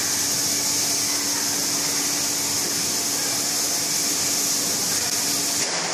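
Semi-automatic box-making production line running: a steady machine hum with a constant tone and a high hiss, which briefly falls away near the end.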